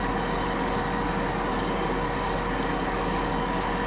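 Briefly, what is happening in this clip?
Antique Axelson engine lathe running loud and steady at 850 rpm with a steady whine, its spindle turning a steel workpiece while the tool takes a light finishing cut under power feed.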